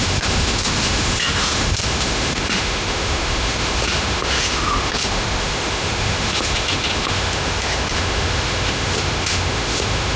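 Kitchen knife slicing tomatoes on a wooden cutting board: scattered sharp taps of the blade meeting the board, with a quick run of taps a little past halfway.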